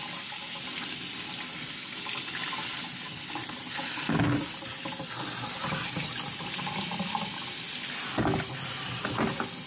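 Kitchen tap running steadily into a stainless steel sink as sweet potatoes are rinsed by hand under the stream. A few sharp knocks stand out, about four seconds in and again near the end.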